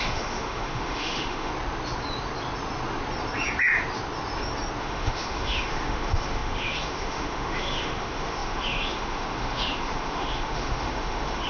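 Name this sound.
canary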